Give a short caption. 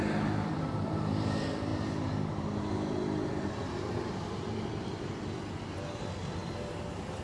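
A motor vehicle's engine running steadily, with road traffic.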